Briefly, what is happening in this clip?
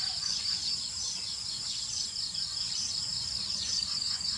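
A steady, pulsing chorus of insects.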